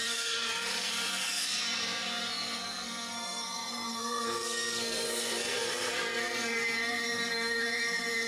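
Tam-tam bowed at its rim, giving a dense sustained metallic ringing. Two swells of scratchy bow noise come about a second in and again around five seconds, over steady held tones.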